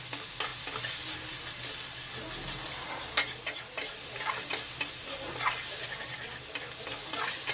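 Onion-tomato masala sizzling in oil in a steel kadhai on a low flame while a metal spatula stirs it, with irregular clicks and scrapes of the spatula against the pan. The sizzle eases near the end, with a dull knock just before.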